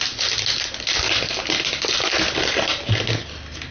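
Baseball card pack wrapper crinkling and crackling in the hands as the pack is opened and the cards are slid out. The crackling is busy for about three seconds, then dies down near the end.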